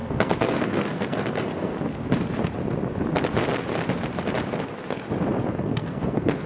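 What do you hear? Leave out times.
Aerial fireworks going off: many shells bursting in quick succession, their bangs overlapping with continuous crackling.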